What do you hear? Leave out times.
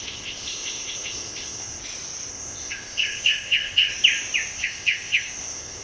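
Woodland ambience: insects keep up a steady high buzz while a bird gives repeated runs of about eight to ten quick, sharp chirps.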